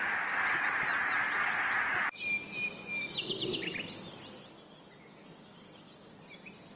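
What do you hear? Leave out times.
A large flock of geese honking together in a dense, continuous chorus.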